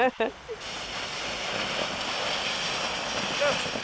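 A laugh and a couple of words, then a steady rushing hiss of a plastic sled sliding down packed snow that grows a little louder as it comes near.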